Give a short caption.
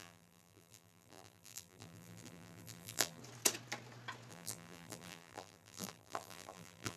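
Scattered clicks, taps and light knocks from hands working at the frame and bezel of a TV's LCD panel.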